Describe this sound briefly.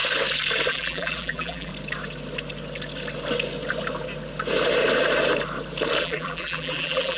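African elephant drinking: water trickling and splashing as it pours from the trunk into the mouth and spills back into the pool.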